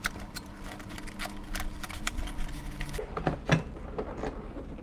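Cardboard packaging of a flatware set being handled and opened: a run of small clicks, scrapes and rustles, with a few duller knocks about three and a half seconds in.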